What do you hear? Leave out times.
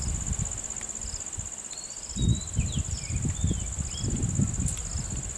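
Insects droning steadily at a high pitch.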